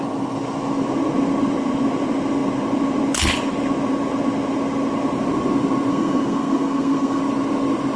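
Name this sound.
rifle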